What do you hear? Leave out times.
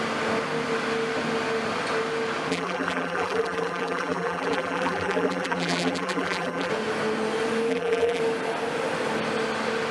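Cat 336F long-front demolition excavator running under hydraulic load.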